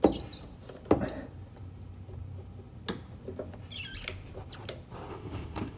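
Torque wrench with socket and extension being worked by hand while tightening toward a 25 newton-metre setting: scattered metallic clicks, ratchet ticks and scrapes, with a cluster about four seconds in.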